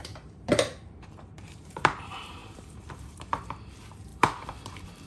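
A spoon knocking and scraping in a bowl as mashed potato stuffing is mixed: about five sharp knocks at uneven intervals.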